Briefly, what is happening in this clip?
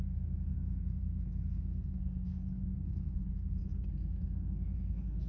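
Ford F-150's Coyote 5.0-liter V8 running with the muffler deleted and the exhaust dumped before the tail pipe, resonator kept, heard from inside the cab with the driver's window down. It is a steady low rumble with no drone or raspiness.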